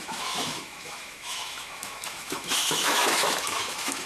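Two dogs at play: a puppy and a larger dog scrambling, their paws and bodies thudding and rustling against the couch, blankets and carpet. The loudest burst of scuffling comes about three seconds in.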